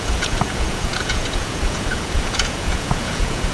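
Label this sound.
wind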